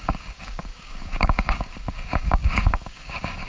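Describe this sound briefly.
Irregular crunching footsteps in shallow snow and dry leaves.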